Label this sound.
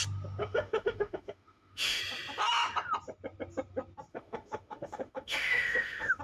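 chicken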